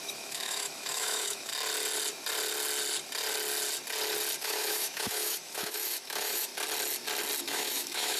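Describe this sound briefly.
Wood lathe spinning a square hardwood blank while a hand-held turning tool cuts into its corners, a dense, rapid clatter of knocks as it roughs the blank round.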